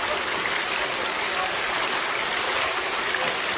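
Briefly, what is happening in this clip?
A steady, even hiss with no distinct events.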